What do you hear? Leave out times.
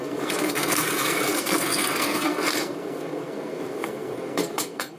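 Zassenhaus hand coffee grinder's wooden box being handled.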